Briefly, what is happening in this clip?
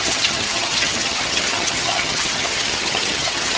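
Steady heavy rain falling: an even hiss with many scattered drop ticks, unchanging throughout.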